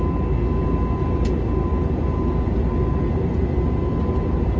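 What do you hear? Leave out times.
Steady in-flight cabin noise of an Airbus A321neo: an even, deep rumble of jet engines and airflow with a thin steady tone above it.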